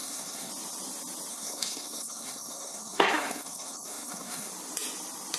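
Cumin seeds spluttering in hot mustard oil in a pressure cooker: a steady sizzle with scattered sharp pops, the loudest about three seconds in.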